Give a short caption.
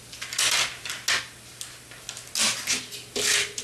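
Plastic transfer tape and its backing being handled and pressed flat by hand.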